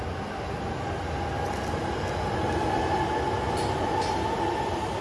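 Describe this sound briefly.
JR East E926 "East i" Shinkansen inspection train passing close by along the platform, its running rumble growing louder as it draws level. A steady whine sits over the rumble.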